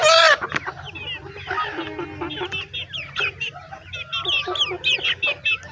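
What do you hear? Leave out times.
Flock of free-range desi chickens clucking and calling over one another.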